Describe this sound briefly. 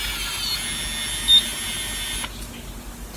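Conair Curl Secret automatic hair curler in use.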